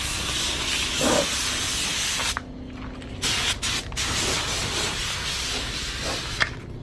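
Compressed-air paint spray gun hissing as it sprays, in runs that break off for about a second roughly two and a half seconds in and briefly again near the end.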